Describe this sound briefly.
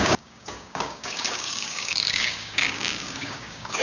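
Water sounds across two cut-together shots.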